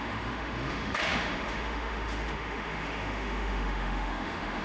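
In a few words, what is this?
traffic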